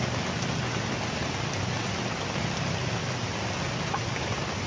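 Steady hiss of light rain falling on the reservoir water, with one faint click about four seconds in.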